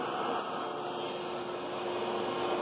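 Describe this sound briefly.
Upright vacuum cleaner running steadily while pushed back and forth over carpet, with a constant motor hum.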